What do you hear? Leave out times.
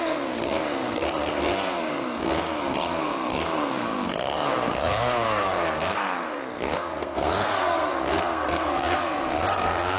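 Old Homelite XL-12 two-stroke chainsaw running at high speed.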